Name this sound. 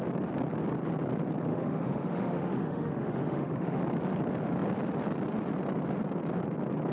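car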